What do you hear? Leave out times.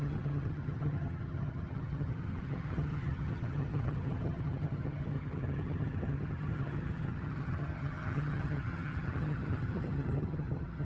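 Steady, low road and wind noise of a car driving along, heard from inside the car.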